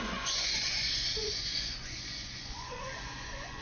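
A person's short, noisy breath out about half a second in, lasting a second or so, then a quiet room with a faint hum of voice near the end.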